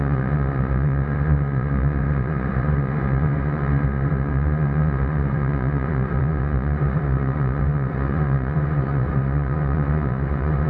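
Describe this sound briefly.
Steady engine and propeller drone of an ICP Bingo ultralight in flight, heard loud inside the cockpit.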